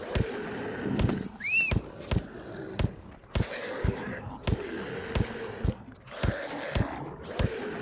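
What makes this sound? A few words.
toy bat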